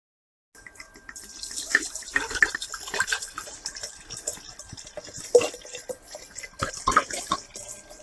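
Moonshine poured from a bottle into a glass jar, splashing irregularly into the glass as the jar fills, starting about half a second in.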